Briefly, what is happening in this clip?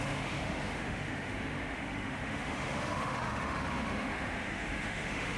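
Road traffic: a steady rumble with several cars passing.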